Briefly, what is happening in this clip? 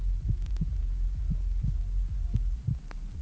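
Heartbeat soundtrack effect.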